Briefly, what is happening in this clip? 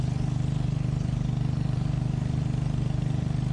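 Boat engine running steadily at constant speed, a low droning hum.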